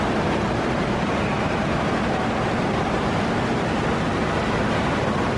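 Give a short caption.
Steady rush of splashing water: fountain jets pouring into an indoor water park's lazy river and the water churning around it.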